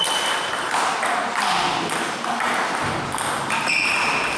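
Table tennis balls being hit by bats and bouncing on the tables in quick, irregular clicks, some with a short ringing ping, with rallies on more than one table overlapping.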